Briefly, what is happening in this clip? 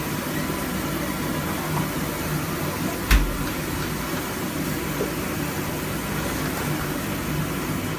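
Steady rushing noise of a commercial gas range with its burners lit high under the pots.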